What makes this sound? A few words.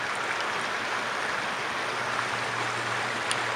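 river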